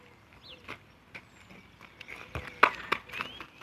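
Scattered light taps and scuffs of a football and sneakers on asphalt, with a sharper knock nearly three seconds in and another just after. Faint short chirps in the background.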